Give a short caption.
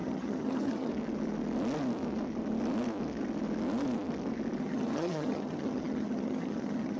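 Kawasaki Ninja sport bike's engine running through an aftermarket slip-on silencer. The throttle is blipped repeatedly, so the revs rise and fall.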